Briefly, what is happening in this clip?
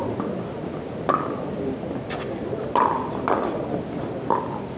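A pickleball rally.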